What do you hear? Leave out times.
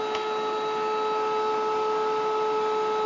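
Vacuum cleaner running steadily with a constant whine as its nozzle sucks dust off a TV circuit board.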